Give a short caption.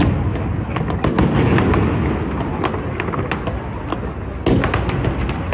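Aerial fireworks display: a rapid, irregular stream of sharp bangs and crackles.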